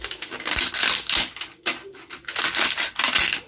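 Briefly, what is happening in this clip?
Thin clear plastic wrapping on a new smartphone crinkling in repeated bursts as it is handled and pulled off by hand.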